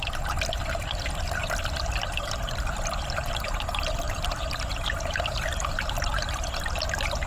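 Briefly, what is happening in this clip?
Shallow creek water trickling and splashing over and between rocks: a steady babble of many small splashes.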